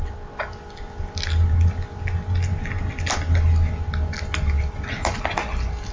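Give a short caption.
Scattered light clicks and taps of a cardboard trading-card box being handled, over a faint steady hum.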